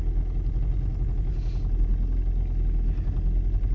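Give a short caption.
Small boat's motor running steadily, a constant low hum.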